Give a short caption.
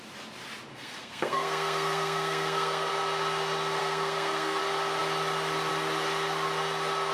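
A hand squirt bottle spraying water in quick repeated squirts.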